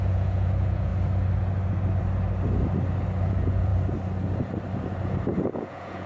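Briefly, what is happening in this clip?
Heavy diesel engine of earthmoving machinery running steadily.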